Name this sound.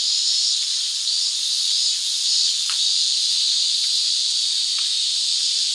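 cicadas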